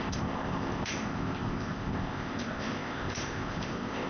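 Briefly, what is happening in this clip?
Curved grooming scissors snipping the fringe along the edge of a cocker spaniel's ear.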